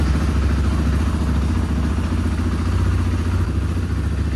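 KTM EXC supermoto's single-cylinder engine idling steadily moments after starting, freshly filled with new oil after an oil change. It is a loud, even, low, pulsing idle.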